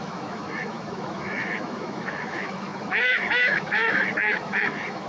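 Common shelducks calling: a few faint calls, then, from a little past halfway, a run of five loud calls about two and a half a second.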